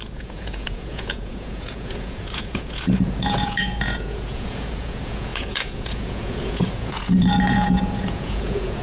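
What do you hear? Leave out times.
Small plastic pieces clicking and clinking against a glass baking dish and plastic toy dishes, in scattered taps and knocks, some ringing briefly.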